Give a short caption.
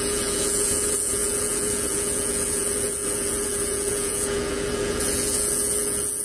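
Airbrush spraying paint, its air hiss coming and going in spurts over a steady hum from the air compressor.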